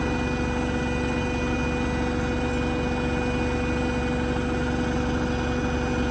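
Beko WTK104121A front-loading washing machine spinning at high speed on its 1400 rpm spin: a steady motor whine over a low hum, holding an even pitch.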